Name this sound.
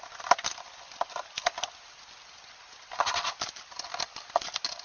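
Lego bricks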